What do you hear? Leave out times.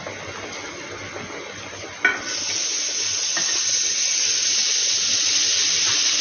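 Butter sizzling as it melts in a hot steel kadhai on a gas burner.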